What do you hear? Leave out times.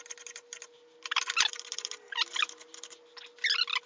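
Spokeshave shaving a hickory handle in repeated short, scraping strokes, with wood curls coming off.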